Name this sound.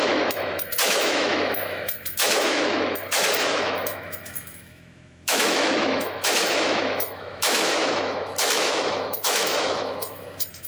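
rifle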